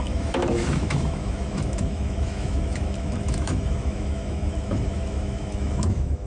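Scattered light clicks and knocks of tools and pipework being handled, the busiest cluster about half a second in, over a low steady hum.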